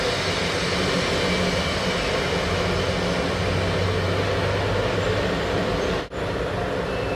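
Steady rushing background noise with a low hum underneath, broken once by a brief dropout late on.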